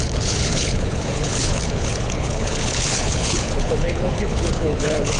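Steady background noise of a busy store with faint distant voices. Around three and a half seconds in come a short plastic rustle and a knock as a bag of limes is handled.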